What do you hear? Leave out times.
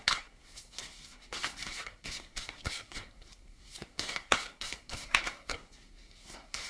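A deck of tarot cards being shuffled by hand: many quick, irregular card snaps and flicks.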